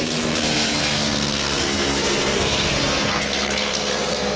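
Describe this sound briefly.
De Havilland Canada DHC-1 Chipmunk's Gipsy Major four-cylinder inline engine and propeller running at display power as the aircraft flies past, a steady drone.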